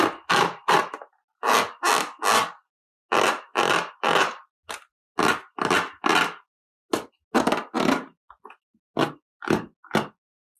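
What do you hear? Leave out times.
Slime-filled rubber balloon squeezed repeatedly by hand, squelching in quick runs of two or three squeezes with short silent pauses between.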